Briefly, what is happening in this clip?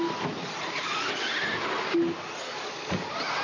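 Electric RC trucks running on the track, their brushless motors whining up and down in pitch as they accelerate and brake, over a steady rush of tyre and track noise.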